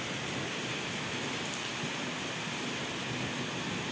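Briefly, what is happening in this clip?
Heavy rain pouring steadily.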